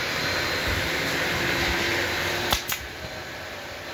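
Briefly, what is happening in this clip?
A pneumatic staple gun firing staples through upholstery fabric into a plywood frame: sharp snapping shots, mostly in quick pairs, about eight in all, over a steady background noise.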